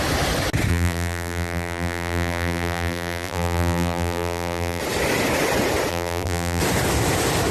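Small waves washing up onto a sandy beach in a steady wash of surf, with wind buffeting the microphone in low rumbling gusts.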